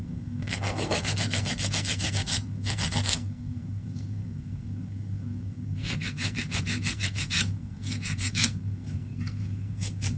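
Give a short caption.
Hand-held nail file rasping against a hardened acrylic nail in short bursts of rapid back-and-forth strokes, shaping the nail after the acrylic has set.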